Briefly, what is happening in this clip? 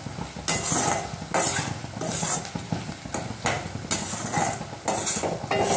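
A steel spoon scraping and clinking against a stainless steel kadai as diced brinjal fry is stirred, in irregular strokes, over a soft sizzle from the hot oil.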